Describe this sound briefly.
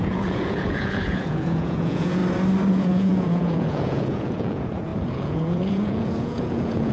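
Suzuki Swift rally car's engine revving up and falling back again and again as it is driven hard through a coned tarmac course, with tyres squealing now and then in the turns.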